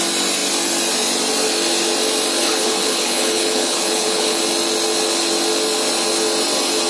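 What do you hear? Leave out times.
Steel tube mill running, its drive and roll stands giving a loud, steady mechanical hum with several held tones.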